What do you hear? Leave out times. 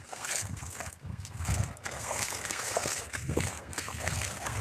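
Lake water lapping and splashing in the shallows at the shoreline, with gusty wind rumbling on the microphone.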